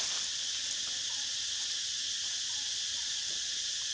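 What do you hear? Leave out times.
A steady, loud insect chorus shrilling without a break, with a few faint short chirps now and then.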